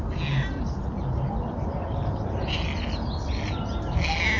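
A few short, high-pitched animal calls, three or four in all with the last and clearest near the end, over a steady low rumble.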